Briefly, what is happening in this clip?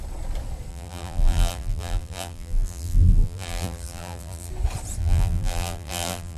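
Axial SCX10 RC crawler clambering over logs and branches: irregular scraping, rubbing and knocking of its tyres and chassis on wood.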